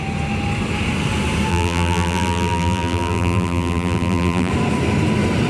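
Koleje Mazowieckie electric multiple unit pulling out of a station: a single electric whine rises slowly in pitch as the train gathers speed, over a low rumble that grows gradually louder as the carriages pass close by.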